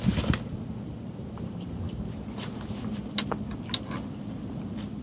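Footsteps in flip-flops on dry grass at the start, then a few scattered sharp clicks and rustles of dry grass as a hooked rohu is handled on its line.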